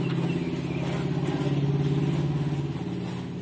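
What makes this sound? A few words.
vehicle engine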